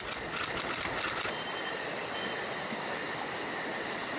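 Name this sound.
mechanism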